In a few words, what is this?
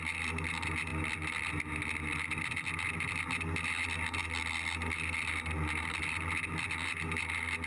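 drone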